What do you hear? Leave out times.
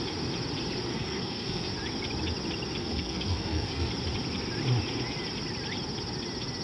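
Steady high-pitched chorus of insects such as crickets, with a fast ticking running through it and a few short chirps now and then.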